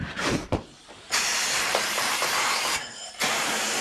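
Compressed-air blow gun on a workshop airline hissing as it blows dirt off a lawn mower, in two long blasts with a short break about three seconds in. A few light handling knocks come before the first blast.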